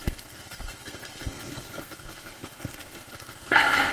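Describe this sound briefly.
Quad (ATV) engine idling steadily.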